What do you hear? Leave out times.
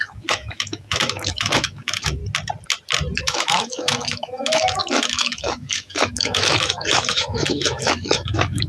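Close-miked chewing of chicken biryani eaten by hand: wet, smacking mouth clicks and bites that come in uneven bursts, between which fingers squish and mix the rice on a steel plate.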